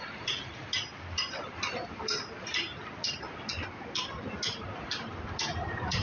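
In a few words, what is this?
footsteps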